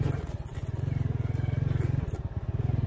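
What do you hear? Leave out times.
Honda Win 100 motorcycle's small two-stroke single-cylinder engine running under throttle while riding over rough dirt. It rises and dips in surges a few times.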